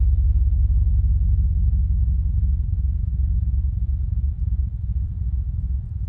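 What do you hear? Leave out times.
Low, steady rumble of a pickup truck driving slowly through snow, picked up by a camera mounted on its hood.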